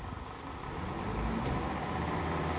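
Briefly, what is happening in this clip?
Diesel engines of two fire engines, one a Scania, running and growing louder as they pull out and drive off on an emergency call.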